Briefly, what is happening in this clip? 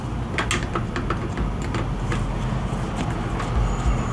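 A few sharp clicks of a screwdriver working the pivot adjustment screw of a sliding screen door's frame, over a steady low background rumble.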